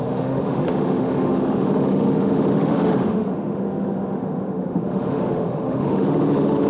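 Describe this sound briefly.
GMC pickup truck engine revving hard in several surges and easing off between them, straining against a strap to pull over a dead tree.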